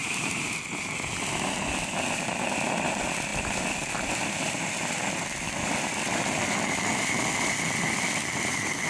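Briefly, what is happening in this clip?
Three ice fountains (indoor cake sparkler fountains) burning together, giving a steady hiss of spraying sparks with fine crackling throughout.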